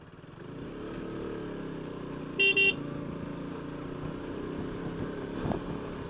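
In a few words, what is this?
motorcycle horn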